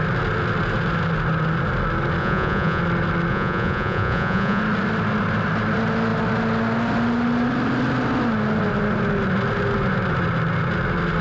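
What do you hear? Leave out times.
Dirt-track midget race car's engine at racing speed, heard from the cockpit.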